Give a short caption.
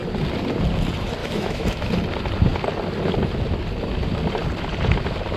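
Mountain bike descending a grassy, rocky trail: tyres rolling over rough ground, the bike rattling.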